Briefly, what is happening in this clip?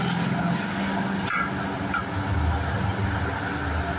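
Kitchen handling sounds: a plastic bag rustling and being crumpled, with a few sharp clinks and knocks from a steel colander.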